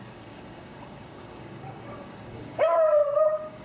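A dog gives one loud, drawn-out bark about three seconds in, rising briefly and then held at a steady pitch for nearly a second.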